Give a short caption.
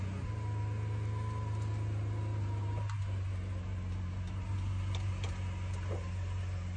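Lamborghini Aventador SV's naturally aspirated V12 running at low revs, a steady deep drone, while the car is moved slowly onto a car-transporter trailer.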